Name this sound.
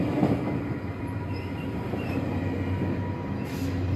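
train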